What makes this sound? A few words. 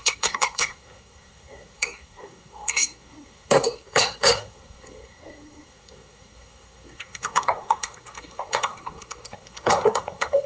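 fork and whisk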